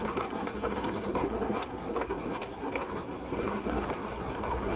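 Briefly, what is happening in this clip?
Pillar drill press running and drilling into a workpiece clamped in a drill press vise: a steady motor hum with the noise of the bit cutting.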